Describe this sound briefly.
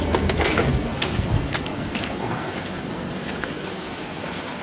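Rain falling and rainwater trickling and splashing down the concrete steps of a flooding basement stairwell. A steady hiss is scattered with many small splashes and drips.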